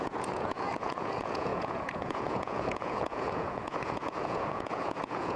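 Fireworks going off: a rapid, irregular string of sharp bangs and crackles, several a second, over a steady background din.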